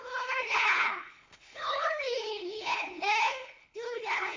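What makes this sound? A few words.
child singing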